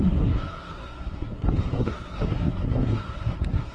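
Wind buffeting the microphone, a loud uneven low rumble that rises and falls, with a faint high tone coming and going behind it.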